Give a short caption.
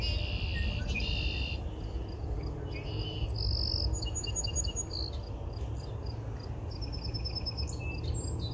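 Outdoor nature ambience: an insect, cricket-like, chirps steadily in an even high pulse, while songbirds give scattered whistles and short trills, over a constant low rumble.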